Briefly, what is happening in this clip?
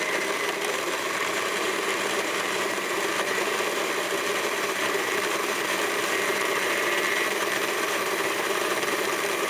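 Electric countertop blender running steadily as it purées a green chutney.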